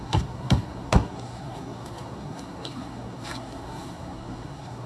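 Handling noise from hands working with small objects close by: four short, dull thumps in the first second or so, the last the loudest, then a few faint clicks.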